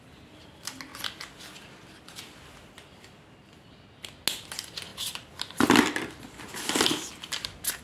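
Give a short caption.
A bundle of plastic felt-tip marker pens being handled and gathered up over a paper sheet.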